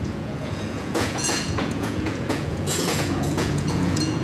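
Steel tire levers clanking and scraping against a spoked dirt-bike rim as the tire bead is levered over it on a tire-changer stand. A series of irregular metallic clanks, some with a short ring.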